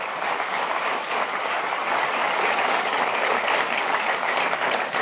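Audience applauding steadily, a dense sustained clapping from many hands.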